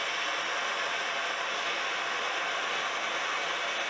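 Handheld gas torch flame hissing steadily as it heats the steel head of a tack hammer clamped in a vise, bringing the metal up to a glow.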